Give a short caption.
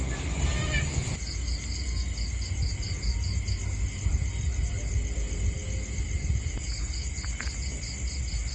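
Night insects trilling in repeated trains of quick pulses over a steady high drone.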